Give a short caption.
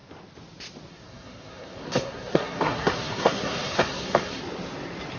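Steam whistle of German class 64 tank locomotive 64 250.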